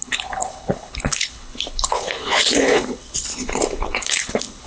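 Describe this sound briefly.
Close-miked eating sounds: spoonfuls of ice cream cake being bitten and chewed, with many sharp, wet mouth clicks and smacks.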